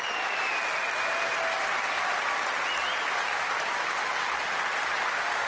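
Large concert-hall audience applauding steadily, with whistles from the crowd near the start and again briefly about three seconds in.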